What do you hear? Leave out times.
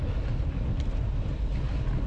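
Wind buffeting a GoPro Hero 11 Black's microphone while riding a mountain bike at speed, a steady heavy low rumble.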